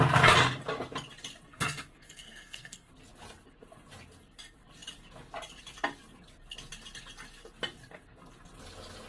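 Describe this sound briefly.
Stainless steel dishes clanking and clattering as they are scrubbed and washed by hand.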